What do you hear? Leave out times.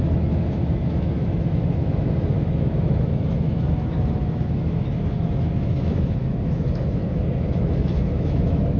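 Inside a MAN A22 city bus on the move: a steady low engine and drivetrain drone mixed with road noise.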